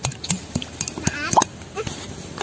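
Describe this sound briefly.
Scattered clicks and knocks of plastic jars, lids and a metal spoon handled against a stone mortar as seasonings are added and stirred in.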